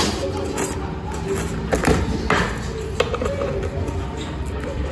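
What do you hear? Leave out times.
Metal spoon clicking and scraping against the non-stick plates of a triangular sandwich-maker waffle iron as cooked waffles are prised out: a handful of sharp clicks.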